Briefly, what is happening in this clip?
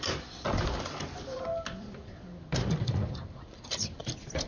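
Scattered knocks, thumps and rustles from a handheld phone being carried and jostled while someone walks about.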